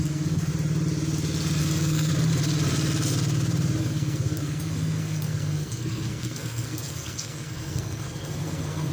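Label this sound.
vehicle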